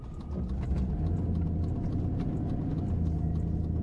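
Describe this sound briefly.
Pickup truck engine and road noise heard inside the cab while driving.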